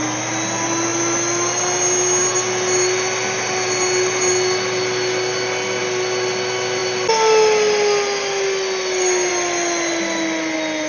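Electric NutriMill grain mill running loud while it grinds wheat kernels into flour: a steady motor whine that rises a little in pitch as it comes up to speed. A little over halfway through the sound changes abruptly, and the whine then slowly drops in pitch.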